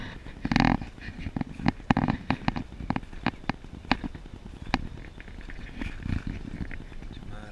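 Irregular sharp clicks and short rustles, the handling noise of a handheld camera carried along a gravel path and pushed through plant leaves.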